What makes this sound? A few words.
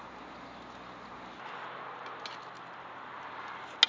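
bird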